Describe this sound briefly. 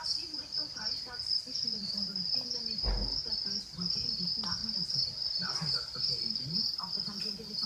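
A cricket chirping in a steady, high, continuous trill.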